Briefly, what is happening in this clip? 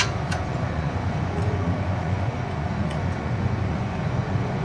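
Steady low mechanical drone, like an engine running nearby.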